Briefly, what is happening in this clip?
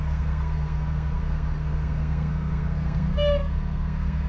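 Steady low hum of a car idling at a stop, heard from inside the cabin, with other traffic passing.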